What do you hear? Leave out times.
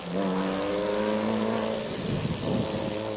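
Engine of a Toyota Hilux off-road race pickup running hard on a dirt track.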